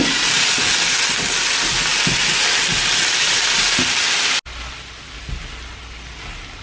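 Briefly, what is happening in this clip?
Sliced vegetables sizzling loudly in oil in a non-stick frying pan, stirred with a plastic spatula that gives occasional knocks and scrapes against the pan.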